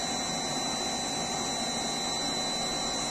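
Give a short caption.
CNC lathe running with the spindle and workpiece turning: a steady, even machine noise with a thin high whine.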